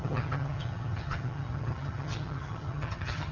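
Stihl MS 194 T top-handle chainsaw being set into a handlebar-front carrier mount on a dirt bike: a handful of light clicks and knocks, with a quick cluster about two and a half seconds in. A steady low hum runs underneath.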